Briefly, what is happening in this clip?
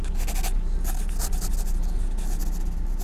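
Graphite pencil scratching across drawing paper in quick, irregular shading strokes, over a steady low hum.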